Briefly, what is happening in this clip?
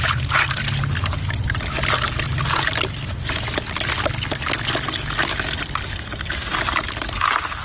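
Hands squeezing and churning thick red-dirt mud water in a plastic tub, with wet squelches, sloshing and splashes. Crumbled lumps of red dirt drop into the water.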